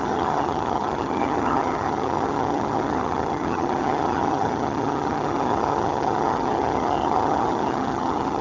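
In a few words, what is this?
RC aircraft motor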